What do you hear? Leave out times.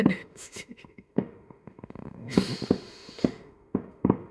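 Fireworks going off about 2 km away: a string of sharp bangs.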